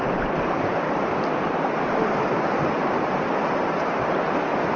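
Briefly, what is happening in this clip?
Steady rush of river water running over shallow rapids.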